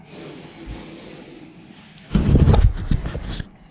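A faint hiss, then a bit over two seconds in a burst of loud knocks and rubbing, the loudest knock near the end: handling noise as the phone camera is lifted off a stone countertop and held in the hand.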